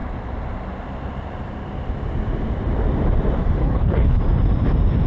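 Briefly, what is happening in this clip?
Wind buffeting the microphone and tyre noise from a BMW i3s driving along a country road, a dense rumble with no clear engine note.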